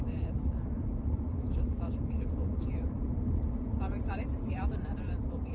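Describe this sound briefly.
A woman singing inside a moving car's cabin, her wavering voice over the steady low rumble of road and engine noise.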